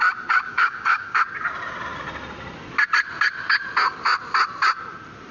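Turkey yelping: two runs of evenly spaced, sharp yelps, about three a second, with a pause of about a second and a half between them.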